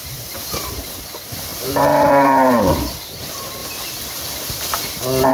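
Cattle mooing twice, each a long call of about a second that holds its pitch and then drops low at the end.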